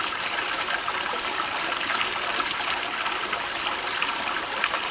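Stream water running steadily, an even rush of flowing water.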